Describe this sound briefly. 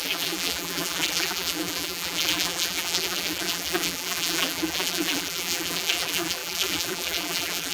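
Steady gentle rain, a dense, even patter of drops with no thunder.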